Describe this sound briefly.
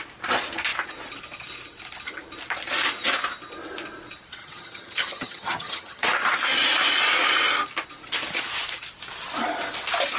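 Water sloshing and splashing in an ice-fishing hole in irregular bursts as a hooked brook trout is fought up toward the net.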